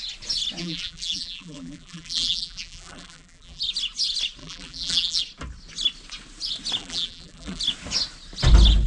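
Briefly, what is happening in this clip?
Many small birds chirping busily and without pause. Three dull thumps cut through.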